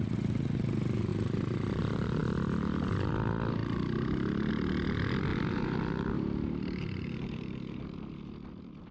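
Classic small motorcycles, Honda among them, pulling away and accelerating, their engines rising in pitch as they gather speed. The sound fades out over the last few seconds.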